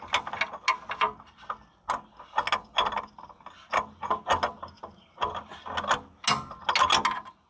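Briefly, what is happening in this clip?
Metal parts of a Massey Ferguson 5245 tractor's hydraulic pump clicking and clinking as the splined shaft and its gear are worked by hand. The clicks come in quick irregular clusters with short pauses between.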